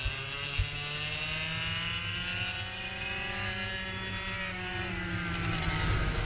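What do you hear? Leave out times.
A racing kart's engine heard onboard at full race pace, its pitch climbing on each straight and dropping as it lifts for the corners, several times over.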